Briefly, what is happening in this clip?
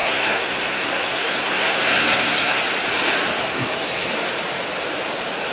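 Heavy rain pouring down steadily in a strong wind.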